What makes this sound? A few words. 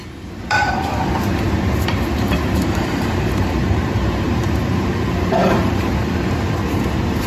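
rumble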